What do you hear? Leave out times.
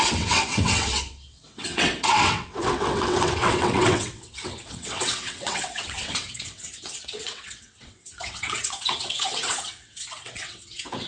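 Hands splashing and rubbing in a plastic basin of water, washing off wet plaster.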